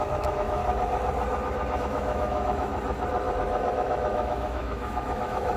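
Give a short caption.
Model diesel locomotive's onboard sound running a diesel engine sound.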